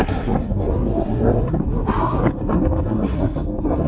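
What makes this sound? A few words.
wind noise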